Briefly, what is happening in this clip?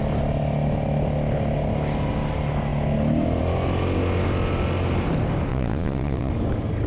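Quad (ATV) engine running under way on pavement.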